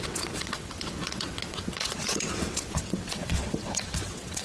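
Scissors snipping through a gauze dressing on a dog's paw: faint, irregular snips and crinkles of the bandage being cut away.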